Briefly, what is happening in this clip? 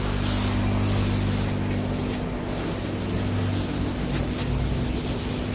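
Gloria FM10 hand-pump pressure foam sprayer spraying snow foam onto a car.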